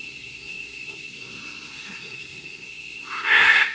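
Nature ambience: a steady high hiss with faint bird-like calls, then one loud harsh bird call near the end.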